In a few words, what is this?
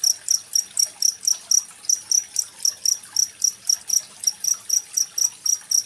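cricket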